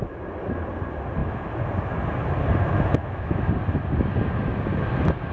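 Airbus A320 jet engines running at taxi power as the airliner rolls past: a steady rushing noise with a faint high whine that swells a little toward the middle, under gusty wind rumble on the microphone. Two brief clicks come about two and a half and four and a half seconds in.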